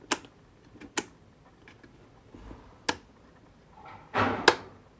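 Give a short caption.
Toggle switches on a boat switch panel being flipped one after another, with the 12 V relay module clicking as its channels switch the valves: about twenty sharp, irregularly spaced clicks.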